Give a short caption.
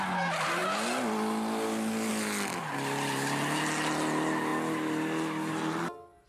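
Drift car's engine revving up and down as the car slides sideways through a corner, with the tyres squealing in a long, smoky skid.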